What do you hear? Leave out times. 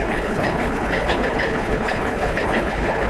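Computer keyboard keys clicking irregularly as text is typed, over a steady background hum and hiss.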